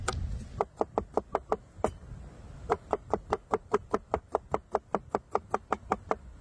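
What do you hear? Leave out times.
Cleaver chopping garlic on a wooden cutting board.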